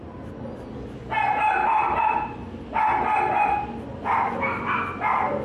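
High-pitched animal cries in several drawn-out bouts, starting about a second in and coming closer together near the end.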